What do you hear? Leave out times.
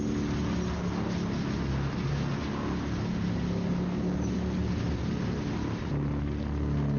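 A mini excavator's engine and a brush chipper running together steadily, with a noisy rush that comes and goes as the excavator's grapple feeds brush and branches into the chipper.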